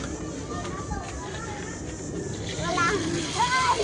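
Chatter of children's voices in the background, growing into louder shouts or laughter near the end.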